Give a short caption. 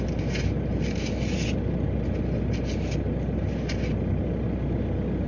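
Opel Y20DTH four-cylinder turbodiesel idling steadily just after a cold start at −3 °C, under irregular clusters of short scraping strokes as the windscreen is cleared.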